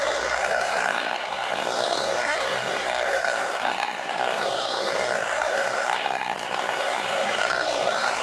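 Battery-powered handheld tea harvester running while cutting tea shoots: a steady electric motor whine with its reciprocating cutter blades.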